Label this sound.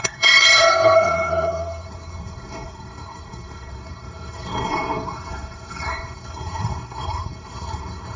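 tractor engine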